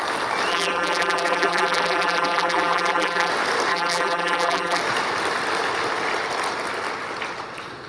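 Large audience applauding, holding steady, then dying away near the end.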